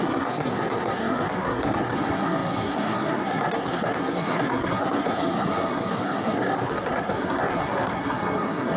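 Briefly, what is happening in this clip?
Passenger coaches of a steam-hauled train rolling past, their wheels clicking over the rail joints in a steady clatter.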